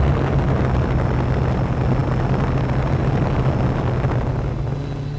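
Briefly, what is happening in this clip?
Drone's motors and propellers buzzing, with a rushing air noise over a steady low hum.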